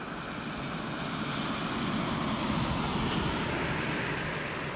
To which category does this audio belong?
Soundscapes > Urban